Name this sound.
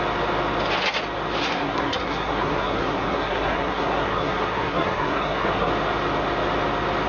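tow truck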